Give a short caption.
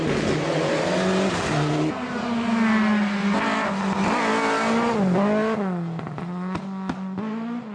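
Lada rally cars' four-cylinder engines at full throttle. One car pulls away and fades.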